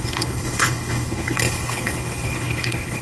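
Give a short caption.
Scattered light metallic clinks and clicks from handling a wire cage trap and its small metal bait cup, about five in all.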